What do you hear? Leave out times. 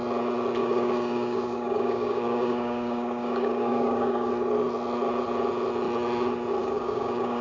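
Steady hum of the Disney Mickey Ears stirring popcorn popper's motor turning its stirring arm through hot bacon grease, with faint sizzling.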